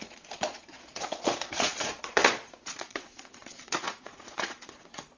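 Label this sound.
plastic packaging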